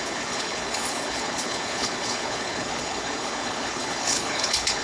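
Steady hum of a room air conditioner, with light clicks and taps as small metal book-corner protectors are moved about on a tabletop; two sharper clicks come near the end.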